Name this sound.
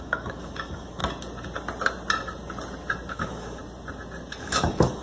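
can opener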